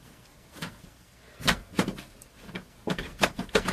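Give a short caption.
Handling noise from a door and a dartboard: a few separate knocks.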